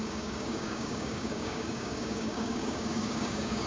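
Pot of vegetable soup cooking on a stove burner: a steady low rumble with a hiss over it.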